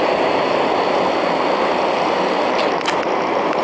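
River water rushing steadily past the old mills, with a few sharp clicks about three seconds in.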